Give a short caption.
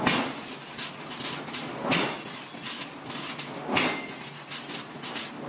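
Heavy drilling machine boring into a red-hot iron forging.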